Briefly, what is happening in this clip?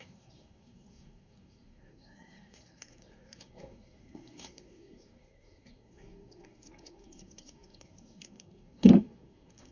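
Small clicks and rustles of string and plastic wrapping being picked and pulled off an air-layered branch's rooting ball.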